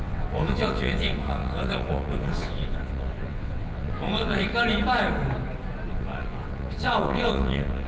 Ketagalan Boulevard, Taipei City - Protest
Creators of art and culture in Taiwan, Participation in protests, Sony PCM D50 + Soundman OKM II
Taipei City, Taiwan, 18 August 2013